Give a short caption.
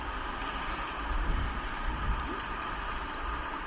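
River Derwent in very high water rushing steadily around the canoe, with a low wind rumble on the microphone.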